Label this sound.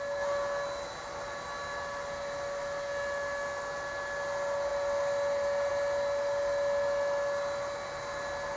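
paint sprayer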